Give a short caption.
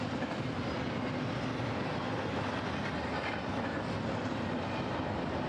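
BNSF double-stack intermodal train's well cars rolling past: a loud, steady noise of steel wheels running on the rails.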